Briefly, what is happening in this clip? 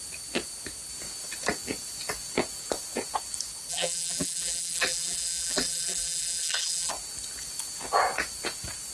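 Close-miked biting and chewing of lumps of Sevryukovo chalk.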